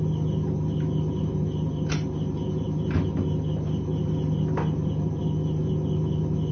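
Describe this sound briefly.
Steady low electrical hum with a high whine and a rapid pulsing chirp behind it, broken by a few sharp clicks and knocks of the induction cooktop's plastic housing and parts being handled as the coil is lifted out.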